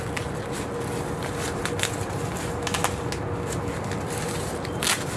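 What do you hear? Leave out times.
Fabric window seal being pressed by hand onto hook-and-loop (velcro) tape along a window frame: irregular soft crackles and rustling, over a steady background hiss with a faint steady tone.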